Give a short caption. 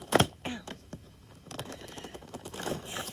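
Fingers tapping and clicking on the toy's cardboard and plastic packaging: a run of light ticks.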